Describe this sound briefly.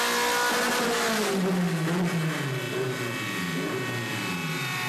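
Volkswagen Golf Mk3 race car's engine revving hard. A few short blips come first.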